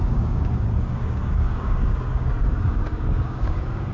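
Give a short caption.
A motor vehicle going past.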